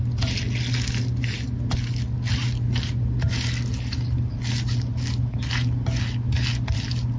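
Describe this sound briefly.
A spatula tossing wild chives with seasoning in a glass bowl.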